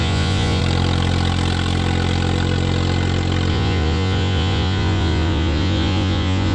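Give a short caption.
Swaraj 855 tractor's three-cylinder diesel engine running hard and steady while the tractor is held up on its rear wheels.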